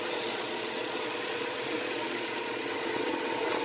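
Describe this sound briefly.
Sanitaire SL4110A commercial upright vacuum cleaner running steadily on a carpet rug, its motor a constant loud hum with a steady whine.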